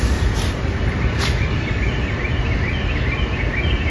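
Steady low rumble around a standing SEPTA Broad Street Line B-IV subway train, with two short bursts of air hiss from its brakes in the first second and a half, then birds chirping.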